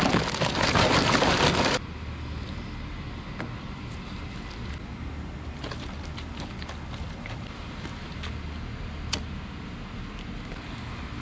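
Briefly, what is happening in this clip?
Charcoal briquettes poured from a paper bag into a metal grill pit.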